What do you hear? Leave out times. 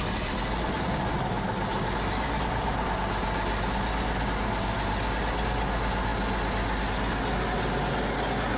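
The diesel engine of a T-150K wheeled tractor idles steadily just after starting, heard from inside the cab. It is warming up while the air-brake system builds pressure.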